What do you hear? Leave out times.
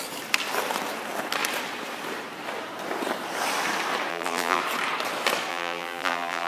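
Hockey skates scraping and carving on rink ice, with a few sharp stick-on-puck clacks and thuds.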